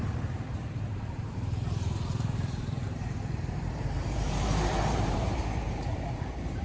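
Road traffic: a motor vehicle's steady engine rumble, swelling as one passes about five seconds in.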